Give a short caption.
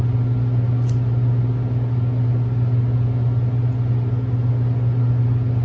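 A steady low hum holds at an even level throughout, with a few faint light clicks now and then.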